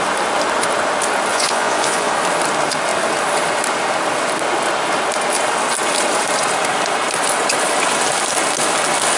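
Hands handling a strip of rubber inner tube as it is stretched and wrapped around a green branch: scattered small clicks and snaps, the sharpest about eight and a half seconds in, over a steady outdoor hiss.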